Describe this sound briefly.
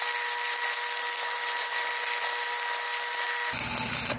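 Stick-welding arc burning on steel pipe during a downhill cap pass: a steady crackling hiss with a steady hum underneath.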